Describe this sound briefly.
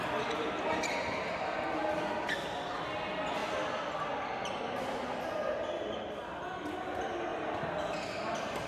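Badminton rackets striking shuttlecocks on several courts: sharp clicks at irregular intervals, over the chatter of players in a large hall.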